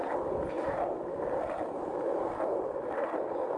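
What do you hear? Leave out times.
Skate wheels rolling steadily over rough pavement, a continuous rumble with repeated clicks as they pass over bumps.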